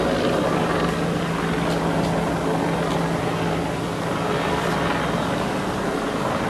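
Helicopter flying low overhead, its rotor and engine noise loud and steady.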